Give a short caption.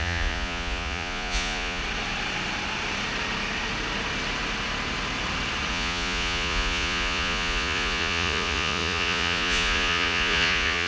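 Go-kart engines running continuously through a race, their pitch rising and falling as they accelerate and slow for corners, with a deep rumble swelling now and then.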